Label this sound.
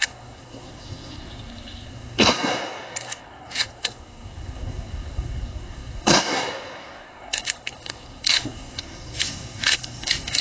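rifle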